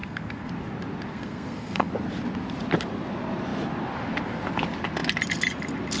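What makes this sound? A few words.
hand tools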